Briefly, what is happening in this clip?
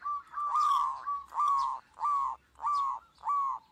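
Zebra doves (perkutut) cooing in bouts of quick, repeated notes.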